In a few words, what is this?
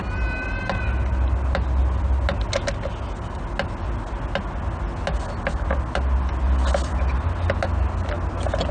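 ratchet wrench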